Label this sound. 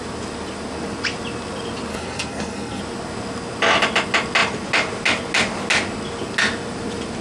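knocking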